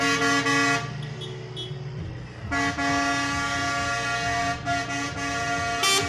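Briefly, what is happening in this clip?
Truck air horns sounding in several long, loud blasts as semi-tractors drive past, with diesel engines running underneath.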